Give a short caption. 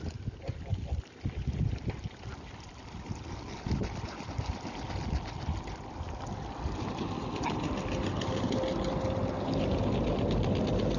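Ducks and geese feeding in and around a muddy puddle.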